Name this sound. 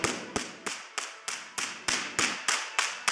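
electric spark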